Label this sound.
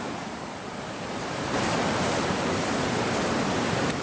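river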